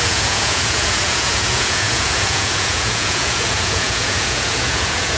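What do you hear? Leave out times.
Steady rushing noise with a deep rumble underneath, heard aboard a moving boat: engine, water and wind on the microphone.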